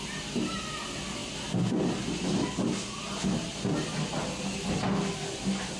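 Kitchen knife cutting onion and tomato on a board, a series of irregular knocks, over a steady hiss.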